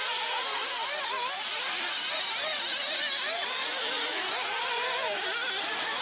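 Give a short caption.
Several small nitro engines of 1/8-scale RC buggies racing, their overlapping pitches constantly rising and falling as the buggies speed up and slow down through the turns and jumps.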